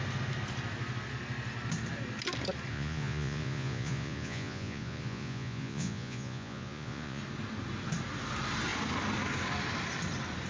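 Steady low mechanical hum in the background, with a few light clicks and taps from metal tools working on a CRT TV's circuit board.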